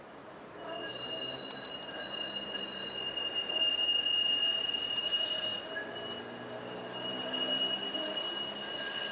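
Flexity Outlook streetcar's steel wheels squealing as it takes the tight curve of a turning loop: a loud, steady high squeal that starts about half a second in, with a second, higher tone coming and going over it.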